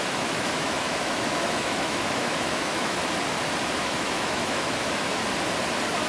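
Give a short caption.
Vazhachal Falls in monsoon flood: a steady, unbroken rush of heavy muddy water over rocks.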